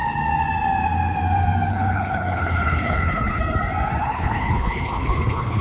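Fire engine's siren wailing: one slow falling tone that bottoms out about three and a half seconds in and then starts rising again.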